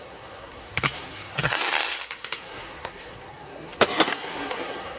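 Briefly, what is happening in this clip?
A 32-shot consumer fireworks cake firing off.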